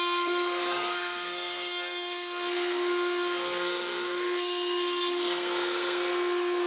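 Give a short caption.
Table-mounted router running at full speed with a bearing-guided trim bit, cutting wood along a clamped template.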